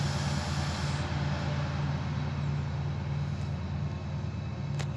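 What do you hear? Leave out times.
Class 68 diesel locomotive's engine under power as it propels its train away, a steady low throb that slowly fades with distance.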